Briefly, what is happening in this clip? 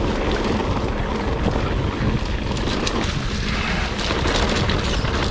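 Mountain bike ride over a rough, stony track: wind buffeting the microphone with a low rumble, and many rattling clicks from the bike jolting over stones.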